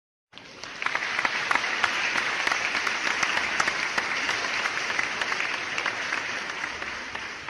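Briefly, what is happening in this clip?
Audience applauding.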